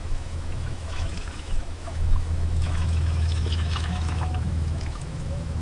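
Coolant pouring from a plastic jug into a car's coolant expansion tank. The pour is heaviest a few seconds in and thins to a trickle as the jug empties near the end, over a steady low hum.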